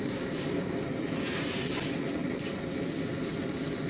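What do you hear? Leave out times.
Gas torch flame blasting with a steady jet roar against a plastic cola bottle.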